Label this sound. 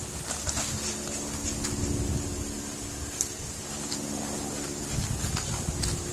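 footsteps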